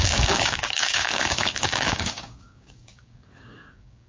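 Foil wrapper of a Yu-Gi-Oh! Wild Survivors booster pack crinkling as it is opened by hand. It stops about two and a half seconds in.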